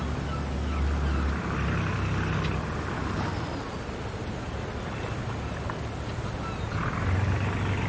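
An outdoor crowd: a steady low rumble with scattered distant voices.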